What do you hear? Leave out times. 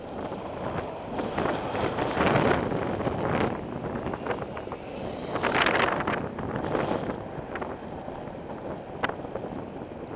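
Wind rushing over the microphone of a camera on a moving bicycle, mixed with road noise and small sharp rattles.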